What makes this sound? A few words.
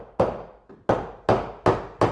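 mallet and chisel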